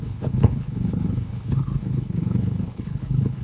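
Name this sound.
cat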